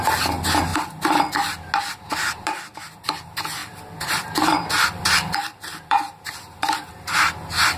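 Plastic spatula stirring dry roasted semolina against the bottom of a glass dish: quick, repeated gritty scrapes, about two to three a second.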